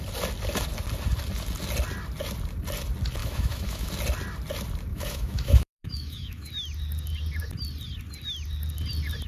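Knife scoring a raw, marinated whole chicken: small wet handling sounds and light clicks. After an edit about five and a half seconds in, a bird calls repeatedly with short falling chirps, over a low steady hum.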